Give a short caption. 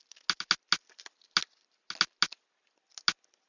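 Handling of a home-made phone case.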